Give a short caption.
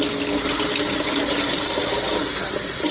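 Tap water running steadily into a sink as a dirty item from a hermit crab cage is rinsed out.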